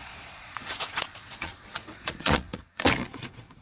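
Plastic instrument-cluster bezel of a Dodge Ram being worked loose by hand, with scattered clicks and creaks. Two louder snaps come about two and a half and three seconds in as its retaining clips let go.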